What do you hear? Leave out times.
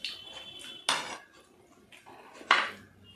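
A small metal bowl of dal clinks against the plate and table as it is picked up, poured out and set back down: several sharp clinks.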